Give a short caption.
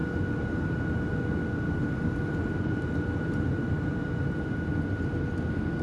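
Jet airliner cabin noise while descending: the steady rush of engines and airflow heard from inside the cabin, with a constant high whine over it.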